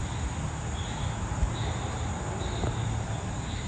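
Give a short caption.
Crickets chirping in a steady, even run of high, short pulses.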